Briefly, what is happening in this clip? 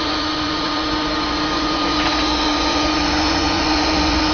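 Hot air rework station blowing steadily, a constant airy hiss with a steady hum, used to heat off a small component near the shunt resistor on the laptop motherboard.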